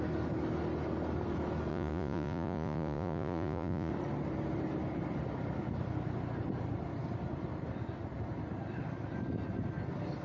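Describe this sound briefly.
Steady engine and road noise from a vehicle driving slowly along a town street.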